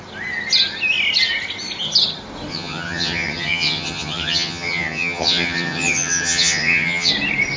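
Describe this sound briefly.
Garden songbirds calling and singing faintly: a steady run of short, high chirps mixed with twittering, warbling phrases.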